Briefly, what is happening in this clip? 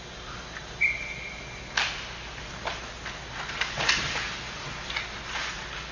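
Ice hockey play on the rink.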